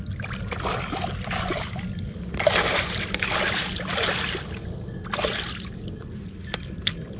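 Water splashing and sloshing as a rubber-mesh landing net is dragged through shallow river water and lifted out, in a few uneven surges, the longest about two and a half to four and a half seconds in.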